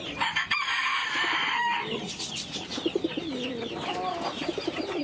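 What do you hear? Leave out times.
Fantail pigeons cooing in low, wavering calls, with chickens clucking around them.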